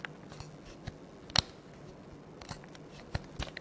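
A few scattered single key clicks from the EPOMAKER Brick 87 mechanical keyboard, irregular and unhurried, with one louder clack about one and a half seconds in and a quick cluster of clicks near the end.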